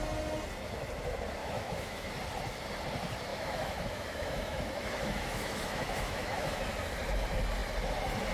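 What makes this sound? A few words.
train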